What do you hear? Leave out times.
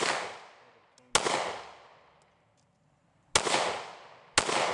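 Ruger-57 pistol firing 5.7×28mm rounds, seventeen single shots.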